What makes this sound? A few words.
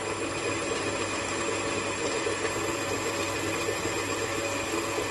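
stand mixer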